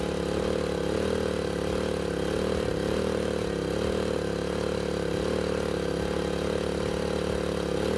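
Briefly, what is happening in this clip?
PowerSmart 1500 inverter generator's small engine running steadily, its pitch wavering slightly now and then, while the carburetor idle screw is adjusted to cure an unsettled idle.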